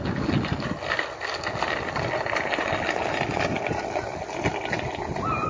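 Outdoor background noise with an uneven low rumble and no clear single event.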